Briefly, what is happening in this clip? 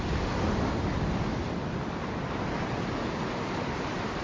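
Surf breaking and foaming up the sand at the water's edge, with wind buffeting the microphone.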